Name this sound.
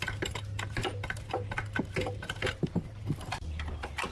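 spray can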